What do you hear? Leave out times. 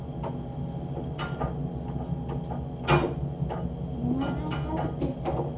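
Kitchen clatter: scattered knocks and bangs.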